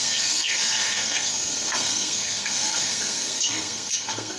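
Spice masala sizzling in a hot pan as a splash of water is poured in and it is stirred with a steel spoon, which scrapes and clinks against the pan a few times, mostly near the end. Water is being cooked off the masala so that it fries down.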